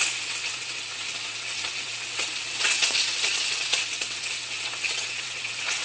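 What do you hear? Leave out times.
Food sizzling and frying in a hot pan: a steady hiss with scattered crackles and pops.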